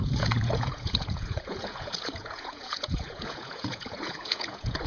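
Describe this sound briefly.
Kayak paddles dipping into a slow river, with irregular splashes and water dripping off the blades.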